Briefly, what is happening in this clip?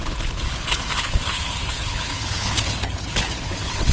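Steady low rumble of wind buffeting the microphone, with scattered faint clicks and knocks throughout.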